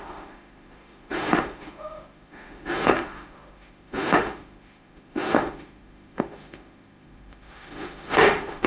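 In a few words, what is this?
knife chopping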